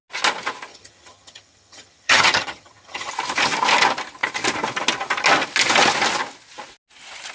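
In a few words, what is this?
wood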